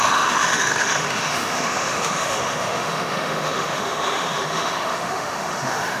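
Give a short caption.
FMS 1400 mm P-40B electric RC warbird with an onboard engine-sound system, running as it comes down and rolls out on dry grass.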